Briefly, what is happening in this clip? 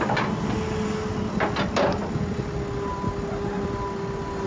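JCB 3DX backhoe loader's diesel engine running steadily as it digs.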